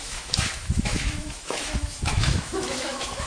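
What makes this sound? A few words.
thumps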